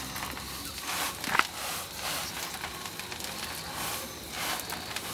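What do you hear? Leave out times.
Fresh tea leaves rustling and crackling as gloved hands toss and roll them in a hot wok, the pan-firing (roasting) stage of hand-made Puer tea. Irregular swishes and sharp little crackles come at no steady rhythm.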